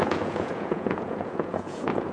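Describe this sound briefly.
New Year's Eve fireworks and firecrackers going off all around: a continuous crackle of many distant bangs.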